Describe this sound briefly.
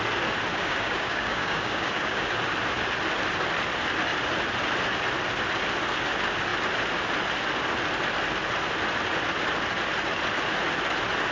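Rain falling steadily: an even, unbroken hiss that neither swells nor fades.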